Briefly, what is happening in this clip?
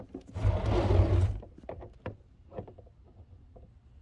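Scattered clicks and knocks of a portable power station and its cables being handled.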